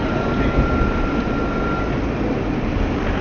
Tours, France - Tram into the main street
Into the main commercial street of Tours, tramway are passing by during a quiet morning. This tramway sound is specific to Tours city. It's not the same elsewhere.